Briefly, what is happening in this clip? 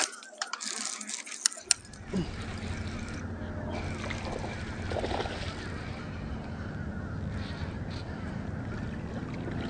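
Wind rumbling on the microphone.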